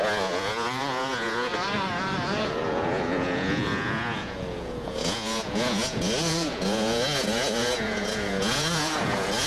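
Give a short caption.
Dirt bike engines revving up and falling back again and again as riders work the throttle on a rough off-road course. The engine pitch climbs and drops in quick waves, with a few abrupt breaks in the sound.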